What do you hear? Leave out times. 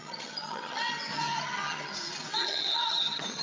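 Basketball bouncing on a hardwood gym floor while sneakers squeak in many short chirps as the players run and cut, with voices in the background.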